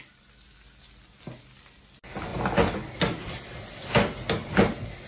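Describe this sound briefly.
Sliced wagyu beef sizzling in a hot frying pan.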